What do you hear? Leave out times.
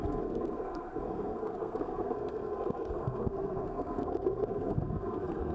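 Underwater noise picked up by a submerged camera: a steady, muffled rumble of water with a faint steady hum running through it.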